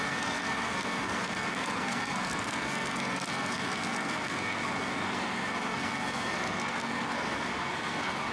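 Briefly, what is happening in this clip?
Istobal gantry bus wash at work: a steady wash of water spray and a rotating brush scrubbing against the bus, over a steady machine hum and a faint high whine.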